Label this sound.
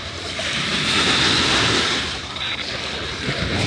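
ocean waves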